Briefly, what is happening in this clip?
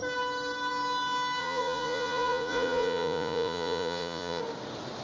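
WDM3D diesel locomotive approaching at speed, its rumble growing louder.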